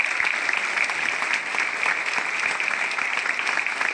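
An audience applauding: many people clapping together in a steady, even stream of claps.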